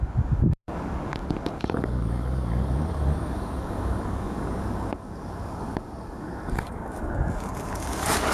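Handheld outdoor ambience: a few sharp clicks scattered through the middle, a faint low engine hum from a distant vehicle for a couple of seconds early on, then rustling of dry scrub and footsteps over rock near the end as the walker pushes through the undergrowth.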